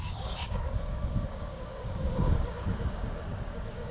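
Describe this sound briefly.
Electric motors of 1/20-scale RC construction models, an excavator and a mining truck, whining in short bursts that start, stop and bend in pitch as the machines are worked, over a low steady rumble.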